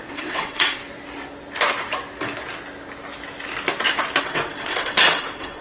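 A glossy black makeup gift-set box being handled and opened by hand: scattered rustles and light clicks of the packaging, with a few sharper clicks, the loudest about five seconds in.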